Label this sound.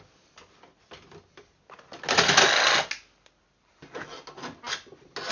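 reciprocating saw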